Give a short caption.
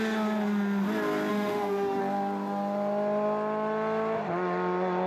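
Four-cylinder Renault Clio Cup race cars accelerating hard past one after another on a hillclimb, the engine note climbing and dropping back at each upshift.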